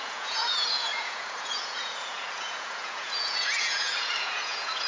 Olivais Sul, Lisboa, Portugal - Urban Seaguls - Urban Seaguls
Seaguls in urban enviroment. Recorded with AB omni primo 172 capsules and a SD mixpre6.
25 December